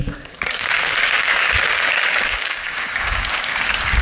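Audience applauding, starting about half a second in and fading over the last couple of seconds.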